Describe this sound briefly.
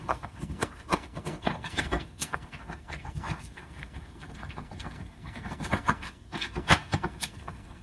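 Small precision screwdriver backing screws out of a plastic stove housing: scattered soft clicks and scrapes at irregular moments, with quiet gaps between.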